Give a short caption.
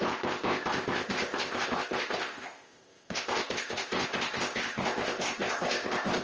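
Seasoned chicken backs thumping and rattling inside a lidded plastic bowl that is being shaken hard to coat them in seasoning: a dense, rapid clatter, broken by three brief pauses.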